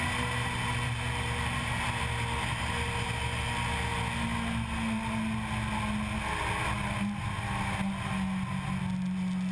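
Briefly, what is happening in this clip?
Sport motorcycle engine under way at high speed, heard on board over a steady rush of wind. The engine note drops and climbs several times as the bike slows from over 200 km/h and the rider works the throttle and gears.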